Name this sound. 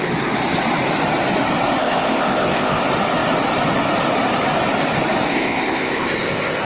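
creek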